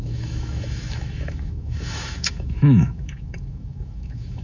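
Mouth sounds of someone drinking an iced shaken espresso: soft sipping noises, then a short hum that drops in pitch about two and a half seconds in, the loudest moment.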